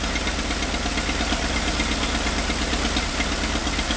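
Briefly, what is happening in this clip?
IFA Pionier tractor's two-cylinder diesel engine idling steadily with an even, low chugging beat.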